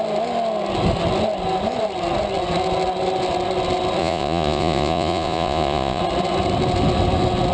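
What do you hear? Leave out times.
DJI Phantom quadcopter's motors and propellers whining steadily, heard from the camera on the drone.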